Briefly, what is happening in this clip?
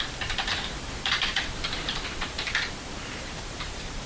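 Computer keyboard typing.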